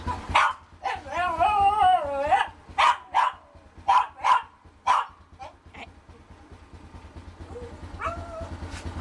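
Small long-haired dog barking and whining to be let out: a long wavering whine about half a second in, then a run of six sharp barks, and rising whiny yips near the end.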